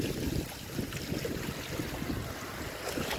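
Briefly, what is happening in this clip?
Small waves breaking and washing up over a shingle beach among rocks, the water hissing in surges as each wash runs in and drains back through the pebbles.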